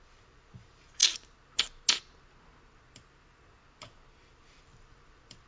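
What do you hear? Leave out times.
A few sharp clicks at a computer desk.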